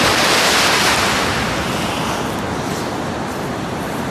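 Surf washing up over wet sand: a loud hiss that starts suddenly and fades over about two seconds into a steady wash of surf.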